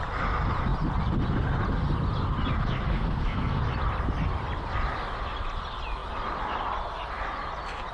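Wind blowing across the microphone: a steady, gusty low rumble with a faint hiss above it.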